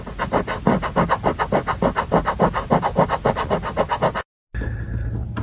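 A coin scratching a lottery scratch-off ticket in rapid back-and-forth strokes, about five a second. The scratching cuts off suddenly about a second before the end.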